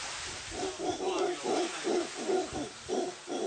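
Mantled howler monkey calling: a run of short, low, pulsed grunts, a little over two a second, starting about a second in.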